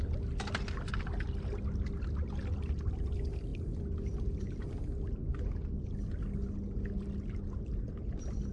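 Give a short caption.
Lakeshore ambience: water lapping against the rocky bank over a steady low rumble, with a faint steady hum and scattered small ticks.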